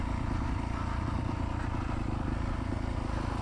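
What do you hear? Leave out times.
Yamaha YZ250FX four-stroke single-cylinder dirt bike engine running under load as the rider works the clutch through a trail move in third gear.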